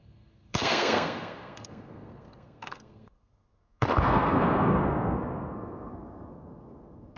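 AR-15 rifle firing 5.56 rounds: a sharp shot about a second in that echoes away, then, after a sudden cut to silence, another shot report about four seconds in with a long echo fading over about three seconds.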